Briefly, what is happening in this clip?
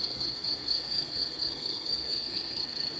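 A steady, high, fast-pulsing insect trill with no break.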